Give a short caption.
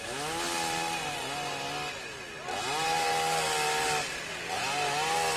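Chainsaw revved in repeated bursts.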